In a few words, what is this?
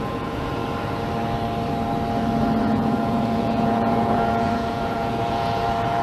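engine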